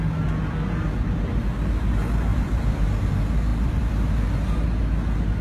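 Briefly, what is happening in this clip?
Case CX210B excavator's diesel engine running steadily under load as the machine slews, a loud low drone.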